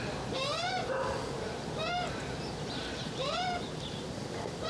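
Young Australian magpie calling, four short squawks, each rising then falling in pitch, about every second and a half. The repeated begging call of a juvenile magpie after food.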